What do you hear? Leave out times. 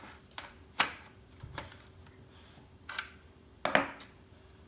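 Light clicks and knocks of Steyr AUG parts (stock and barrel-retaining block) being handled and turned over, about eight separate taps.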